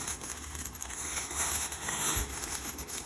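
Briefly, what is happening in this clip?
Clear plastic saree packaging crinkling and rustling as hands handle and open it.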